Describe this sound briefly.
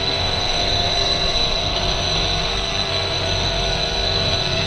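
Steady buzzing tone from the speaker of an Esmog Spion 5G RF detector.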